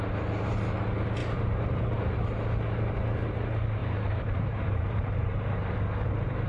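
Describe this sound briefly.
Yamaha X-Max 250 scooter's single-cylinder four-stroke engine running at low, fairly steady revs while ridden slowly, heard loud and close from on board, with small rises and falls in pitch as the throttle changes.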